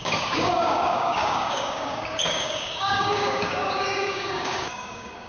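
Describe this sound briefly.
Badminton doubles rally in a large indoor hall: repeated sharp smacks of rackets on the shuttlecock and players' footsteps on the court, with voices talking and calling out.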